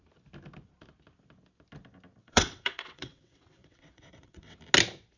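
Clips of a BMW F30's wooden door trim strip popping loose as it is pried off the door panel by hand: two sharp clicks, about two and a half seconds in and again near five seconds, amid light handling rattles.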